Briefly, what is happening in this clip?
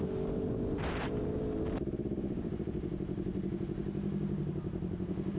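A motorcycle with a custom exhaust being ridden, its engine note rising and falling through gear changes.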